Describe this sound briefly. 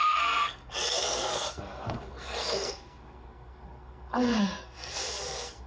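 A woman gasping and breathing hard through her mouth against the burn of very spicy noodles.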